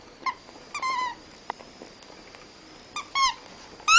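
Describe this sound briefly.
Rat terriers play-fighting, giving short high-pitched squeals and yips that rise and fall in pitch, coming in quick runs with pauses between.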